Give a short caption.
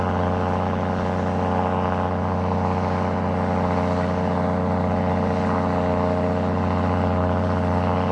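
Heavy construction machine's diesel engine running steadily at a constant pitch.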